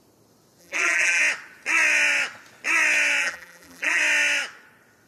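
Carrion crow cawing four times, each harsh caw lasting over half a second and dropping in pitch at its end, with short pauses between.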